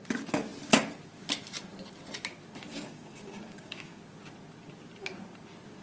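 Hands handling a WLtoys V222 quadcopter's plastic frame and battery plug: a run of sharp plastic clicks and taps, the loudest about a second in, thinning out to a few scattered clicks.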